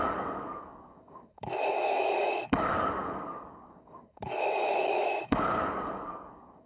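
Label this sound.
respirator breathing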